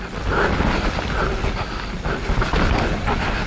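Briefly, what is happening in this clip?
Mountain bike ridden fast down a rough enduro trail: steady tyre noise on dirt and rock, broken by irregular knocks and rattles from the bike, with the rider breathing hard.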